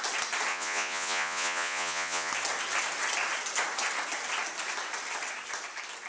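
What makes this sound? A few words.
applause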